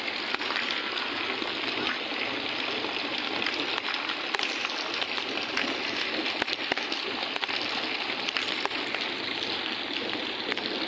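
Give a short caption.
Heavy rain falling steadily into standing floodwater, a dense hiss of drops splashing on the water's surface.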